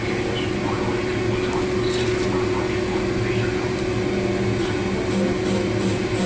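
A steady machine hum with one constant mid-pitched tone and a low drone beneath it.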